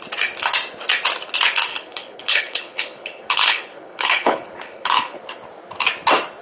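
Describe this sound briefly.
Tin snips cutting through a ribbed steel food can: a quick, irregular run of sharp metallic snips and crunches.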